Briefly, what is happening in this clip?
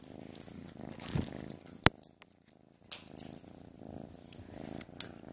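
White kitten purring steadily close to the microphone.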